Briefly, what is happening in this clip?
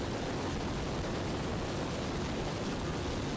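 A boat engine drones steadily over the water.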